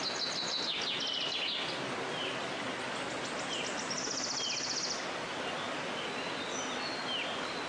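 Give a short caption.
Shallow forest stream running steadily.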